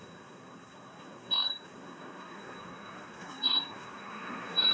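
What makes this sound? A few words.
electric fan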